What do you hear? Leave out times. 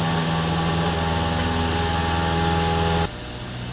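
Cessna 172M's four-cylinder Lycoming O-320 engine and propeller running at takeoff power, heard from inside the cockpit.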